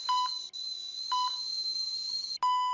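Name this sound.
heart monitor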